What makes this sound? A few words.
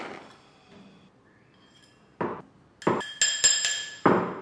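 jewelry tools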